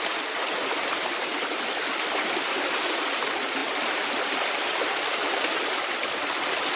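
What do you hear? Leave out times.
Steady rush of running water, unchanging in level.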